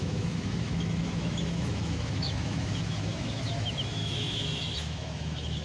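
A young chick peeping faintly in short, high notes, scattered and with a quick run near the end, over a steady low rumble.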